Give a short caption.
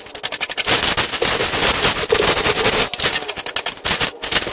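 Paint roller on an extension pole rolling wet sealer over a textured drywall ceiling.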